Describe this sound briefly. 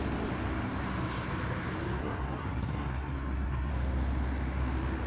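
Lockheed C-130H Hercules with its four Allison T56 turboprop engines running steadily as it rolls slowly along the runway. A loud, even roar carries a deep propeller drone.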